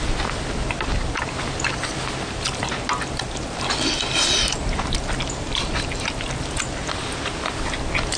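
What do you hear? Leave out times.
Close-up eating of doenjang noodle soup with beef brisket: chewing, sharp clicks, and several loud slurps of noodles.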